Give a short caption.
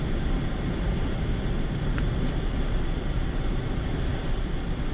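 Steady rushing flight-deck noise inside a Boeing 787-8 in flight on approach, heaviest in the low end, with no sudden sounds.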